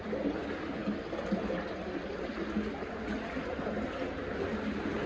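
Water running steadily through an underground tunnel, an even rushing trickle.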